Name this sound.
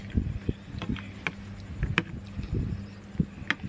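cutlery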